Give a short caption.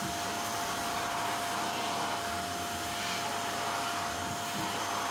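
Canister vacuum cleaner running steadily.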